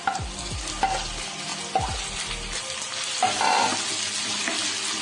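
Bacon and button mushrooms sizzling in a frying pan while a wooden spatula scrapes them in and stirs, with several short knocks of the spatula against the bowl and pan.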